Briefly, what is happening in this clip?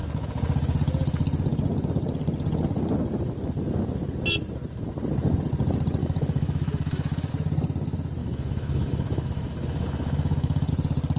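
Motorcycle engine running steadily at low revs close by.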